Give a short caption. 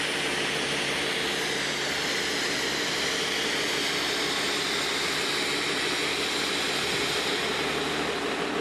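Compressed air foam (CAFS) jetting from a fire engine's bumper turret: a steady rushing hiss of air and foam over the truck's engine running steadily to drive the pump and compressor.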